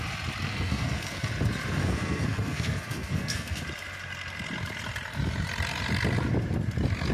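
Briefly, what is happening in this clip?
Zetor tractor's diesel engine running steadily as it drives towards and past, towing a finger-wheel hay rake.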